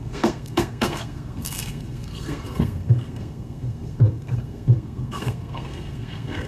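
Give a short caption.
Close-miked eating of a crisp fried tostada.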